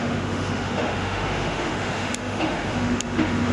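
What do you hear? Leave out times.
Caterpillar 432E backhoe loader's diesel engine running, its pitch rising and falling as the front bucket pushes and spreads corn stalks.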